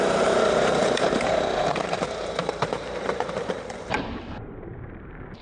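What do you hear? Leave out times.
Skateboard wheels rolling on concrete.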